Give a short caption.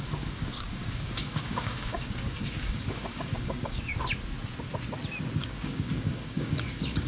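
Chickens clucking in short, scattered calls over a steady low rumble, with small clicks throughout.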